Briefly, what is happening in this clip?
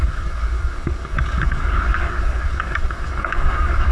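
Skis sliding and scraping over packed snow, a hiss that swells and fades with the turns, with scattered clicks and a steady low wind rumble on the action camera's microphone.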